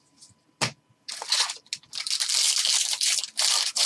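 Two short clicks as trading cards are flicked through, then a foil jumbo pack wrapper being torn open and crinkled, starting a little over a second in and getting louder.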